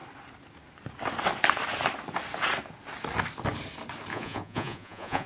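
Soft irregular rustling and light taps of paper and bedding being moved about, starting about a second in.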